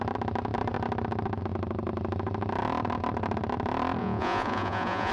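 Motorcycle with an aftermarket 'bulate' (thin worm-style) exhaust pipe idling with a fast, even firing beat. From about three seconds in it is revved, the pitch rising and falling in throttle blips.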